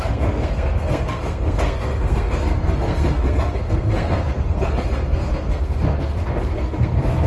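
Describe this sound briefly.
Caboose rolling along the track: a steady, heavy low rumble from the car's running gear, with scattered clicks from the wheels on the rails.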